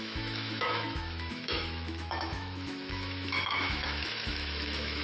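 Beef and sausage pieces frying in oil in a pot with a steady sizzle as diced bell peppers go in. A spatula stirs and scrapes against the pot, with a few sharp clatters, the loudest about a second and about three and a half seconds in.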